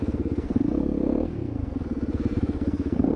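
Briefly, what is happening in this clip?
Enduro motorcycle engine running while ridden, the revs rising and falling repeatedly.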